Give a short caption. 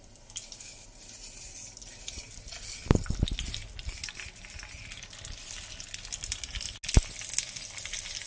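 Ghee tadka sizzling in a small tadka pan on a gas burner: black mustard seeds crackling and curry leaves spluttering in hot ghee, a steady hiss with fine pops.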